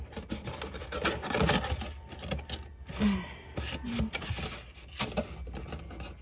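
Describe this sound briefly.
Stiff patterned cardstock being folded, squashed and tucked by hand: scattered faint rustles, scrapes and taps of paper.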